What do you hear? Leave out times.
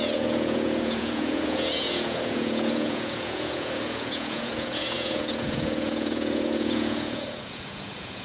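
Field insects, crickets, trilling steadily at a high pitch.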